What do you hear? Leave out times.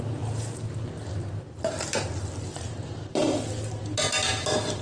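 A metal spatula stirring and turning cooked biryani in a metal pot: soft scraping through the rice with scattered sharper scrapes and knocks against the pot, over a low steady hum. This is the final mixing of the biryani, with fresh mint, after its dum steaming with the stove off.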